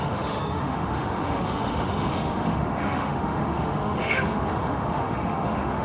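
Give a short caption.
Ducks and other birds calling, with many short chirps and whistles and a few quacking calls, over a steady rushing background.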